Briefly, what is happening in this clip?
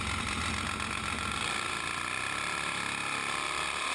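Top Fuel Harley drag bike's nitro-burning V-twin engine running at idle through its open pipes, loud and steady, heard from the rider's helmet.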